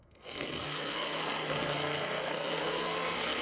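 Corded reciprocating saw starting up about half a second in and running steadily, its blade cutting into a 4-inch polyethylene pipe.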